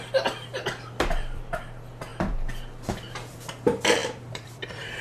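A man's breathless, mostly silent laughter: scattered gasps, wheezes and short cough-like bursts, over a faint steady hum.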